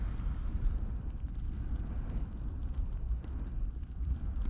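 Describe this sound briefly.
Wind buffeting a moving camera's microphone with a constant low rumble, over a steady hiss of sliding through deep powder snow on a fast descent.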